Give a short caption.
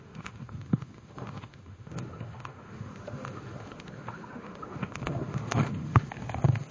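Underwater sound of a camera moving through the water on a reef dive.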